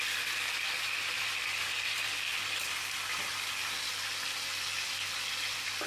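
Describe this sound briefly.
Food frying in hot oil in a pan, sizzling loudly.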